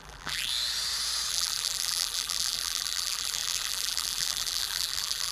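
Angle grinder spinning up with a quick rising whine about half a second in, then running steadily with a hissing whine as it grinds metal.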